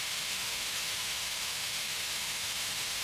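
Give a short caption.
Fifteen Bikkura Tamago bath balls fizzing together as they dissolve in a tub of water.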